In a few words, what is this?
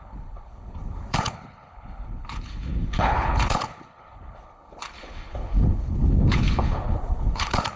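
shotgun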